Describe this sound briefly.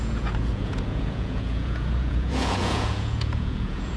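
Plastic parts of a Mazda CX-5 side mirror assembly being handled and fitted together: scattered sharp clicks and light knocks.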